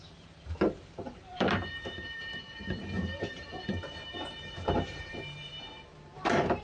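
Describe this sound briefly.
PVC pipes being handled and knocked against each other and the work surface.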